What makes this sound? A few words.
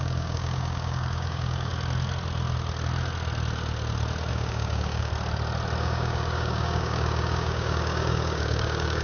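tractor engine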